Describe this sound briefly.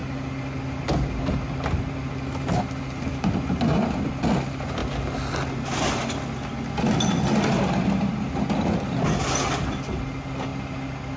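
Diesel engine of a Mack Granite rear-loader garbage truck running steadily.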